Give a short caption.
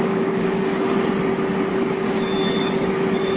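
Steady machinery and ventilation hum on a container ship's navigation bridge.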